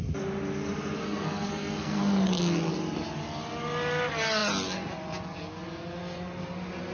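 Several dirt-track race car engines running at high revs as cars lap the oval. About two seconds in and again near five seconds a car passes closer and louder, its pitch dropping as it goes by.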